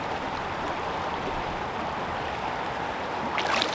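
Fast, shallow mountain river rushing over a rocky bed: a steady, even rush of water. A brief, sharper rustle of noise comes near the end.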